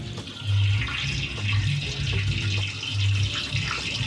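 Hot cooking oil sizzling steadily as a whole boiled pig's head is lowered into a deep pot for deep-frying. The sizzle swells about half a second in and keeps going. A low pulse repeats underneath.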